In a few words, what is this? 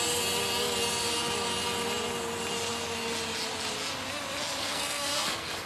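RC car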